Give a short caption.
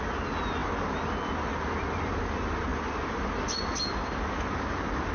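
Outdoor ambience.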